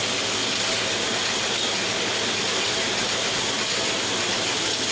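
Ryobi 3302H two-colour offset printing press running at full speed: a steady mechanical clatter and hiss with faint clicks.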